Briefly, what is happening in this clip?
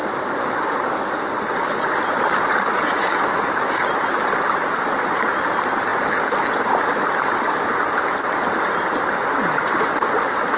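Creek water running steadily.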